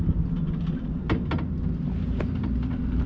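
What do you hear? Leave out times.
1996 Poma double chairlift running.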